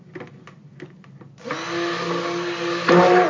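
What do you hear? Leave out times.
Handheld stick blender pulsed in a pitcher of raw soap batter, mixing in the lye solution.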